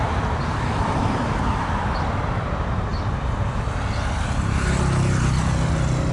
Soundscapes > Urban
Urban Spring avenue - Washington, DC
Stereo recording of a busy avenue through Washington, DC at midday. Traffic, scooters, mopeds, trucks, birds.
city, noise, ambience, spring, urban, field-recording, traffic, soundscape, scooter, ambient, street, car, moped, cars, birds